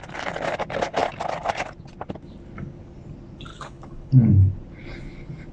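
French fries tipped out of a paper carton onto a wooden table, a dense rustling patter of about two seconds, followed by eating the fries by mouth, with a short low hum from the eater about four seconds in.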